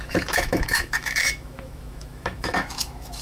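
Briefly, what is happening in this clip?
Thin sheet-metal shielding can being worked off a circuit board and set down.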